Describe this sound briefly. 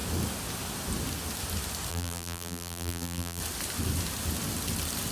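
Heavy rain falling steadily, with rolling thunder.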